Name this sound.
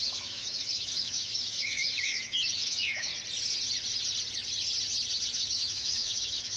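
bird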